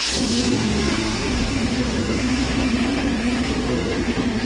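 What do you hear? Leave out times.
Pontiac Firebird Trans Am engine started by remote start.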